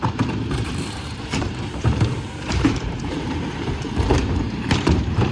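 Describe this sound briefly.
Freightliner Econic garbage truck's engine pulling up.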